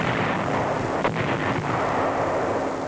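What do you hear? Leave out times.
Heavy gunfire of a naval bombardment.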